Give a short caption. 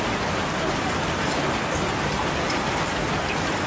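Steady rain.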